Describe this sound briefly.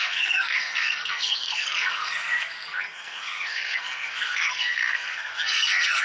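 Several birds calling over one another.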